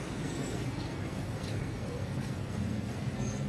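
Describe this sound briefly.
Busy street traffic: a vehicle engine running close by.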